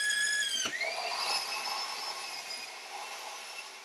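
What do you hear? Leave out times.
Power drill driving a 1-inch hole saw through a refrigerator door's thin sheet-metal skin and foam core. It starts with several short bursts of cutting broken by brief pauses.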